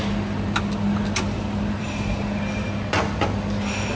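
Background of a self-service cafeteria counter: a steady low electrical hum, with a few light clicks and one sharp clink of crockery about three seconds in.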